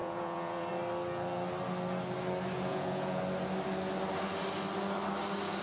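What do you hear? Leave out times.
Engines of several Mazda Miata race cars running hard, each a four-cylinder, their notes overlapping.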